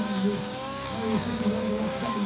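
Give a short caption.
Large RC helicopters in flight: a steady rotor and motor whine whose pitch keeps bending up and down as they manoeuvre.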